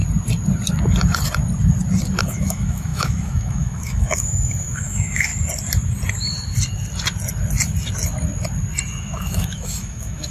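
A macaque biting and chewing ripe mango flesh: irregular wet smacks and crunchy clicks of eating.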